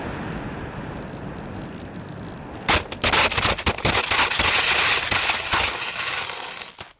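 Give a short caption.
Steady rushing noise on the onboard camera of a Bixler 2 foam RC plane flying low over snow.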